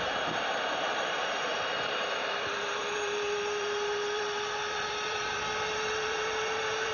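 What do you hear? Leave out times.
Parkside PALP 20 A1 cordless air pump running steadily, blowing air into a rubber boat's inflatable chamber.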